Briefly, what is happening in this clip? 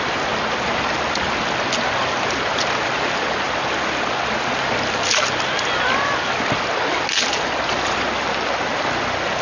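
Stream water running and trickling.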